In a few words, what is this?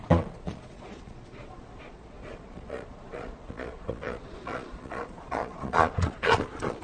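dog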